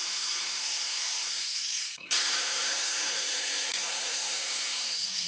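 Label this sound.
power drill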